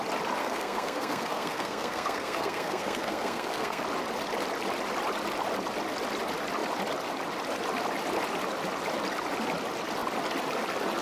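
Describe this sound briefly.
Steady, even rushing noise that does not change, with no distinct calls, hoofbeats or knocks standing out.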